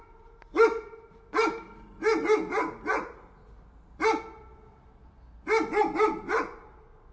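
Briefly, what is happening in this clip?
A dog barking.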